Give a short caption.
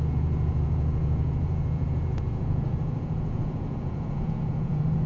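Inside a KiHa 54 diesel railcar: the diesel engine drones steadily under the floor together with the rumble of the running gear as the train travels.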